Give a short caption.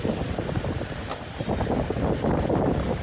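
Close handling noise: a plastic DVD case being turned over and gripped near the microphone.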